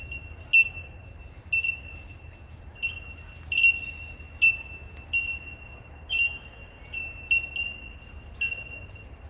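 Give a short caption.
Bell miners calling.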